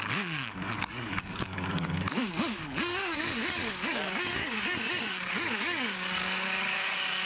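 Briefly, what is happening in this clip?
Motor of a radio-controlled snowmobile, heard from a camera mounted on it, its pitch rising and falling with the throttle as it drives over snow.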